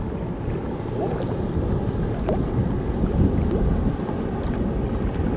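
Wind buffeting the microphone over river water lapping against a concrete embankment, with a few faint clicks.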